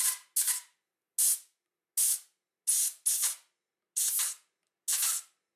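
Grease gun forcing grease into a Mercedes W126 front wheel hub and bearing, in about ten short hissing spurts a little under a second apart, each starting sharply.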